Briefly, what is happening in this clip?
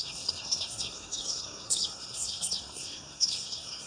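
Evening outdoor chorus of high, rapid chirping and a steady chirring, of small wild creatures such as insects and birds, running on without a break. The grazing tapirs themselves make no sound that can be picked out.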